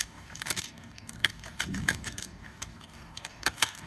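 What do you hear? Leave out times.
Plastic housing and small internal parts of an infusion pump handled and fitted together by hand: scattered sharp clicks and taps.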